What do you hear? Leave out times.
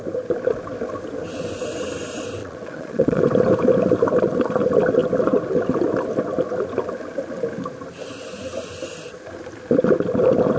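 Scuba diver breathing through a regulator, heard underwater: a short hiss on each inhale.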